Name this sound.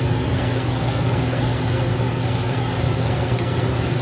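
room hum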